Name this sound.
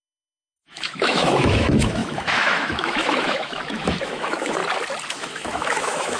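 kayak paddle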